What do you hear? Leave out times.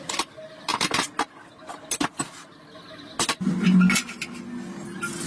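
Sharp clicks and knocks of parts being handled.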